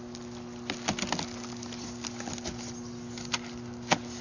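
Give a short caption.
Flaps of a large cardboard box being pulled open and folded back.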